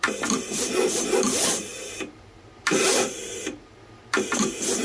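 Vevor 28-inch vinyl cutter running its built-in test cut, its carriage and feed motors whirring in three spurts as the blade cuts a small test square.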